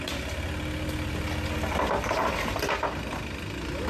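Tipper truck's engine idling steadily with the bed raised, with a steady whine in the first half. From about halfway through come several loud clattering knocks of stones.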